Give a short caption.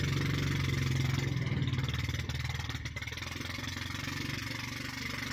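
A boat's gasoline engine running steadily as the boat moves across open water.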